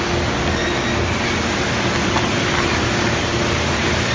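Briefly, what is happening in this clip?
Steady factory machinery hum with a low drone.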